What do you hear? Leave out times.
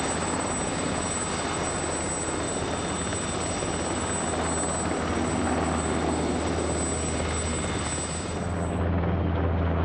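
Military turbine helicopters (Gazelle and NH90) running close by in hover, with a steady low rotor hum and a steady high-pitched whine.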